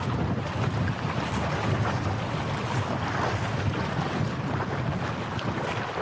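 Wind buffeting the microphone: a steady low rumble that rises and falls in small gusts, over an even rushing hiss.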